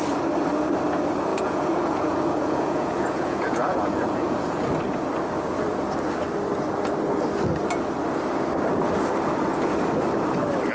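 A boat's engine running steadily under the fishing, an even low hum.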